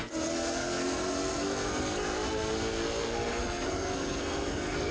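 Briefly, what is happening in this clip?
Bolt-on Ford Mustang V8 with long-tube headers, cold air intake and E85 tune, heard from inside the cabin at full throttle: the engine climbs steadily in pitch, drops at an upshift and climbs again. The pulls are spliced.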